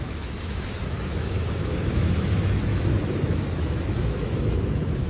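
Wind buffeting the phone's microphone: a rough, wavering low rumble with a hiss above it and no distinct events.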